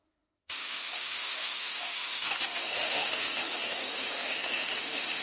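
A battery-powered toy train's small electric motor and gears running on plastic track, heard close up from a camera riding on the layout. It starts abruptly about half a second in as a loud, steady whirring rattle, with a few clicks a couple of seconds later.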